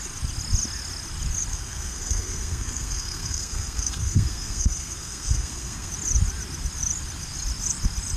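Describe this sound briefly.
A faint, steady chorus of insects chirring in a fast pulsing rhythm, high-pitched, with irregular soft low thumps from walking and camera handling underneath.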